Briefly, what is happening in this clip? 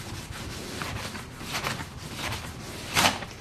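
Hand rubbing of fine 400-grit sandpaper over primer.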